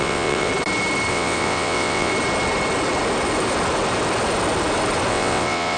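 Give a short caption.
AW159 Wildcat helicopter flying low past.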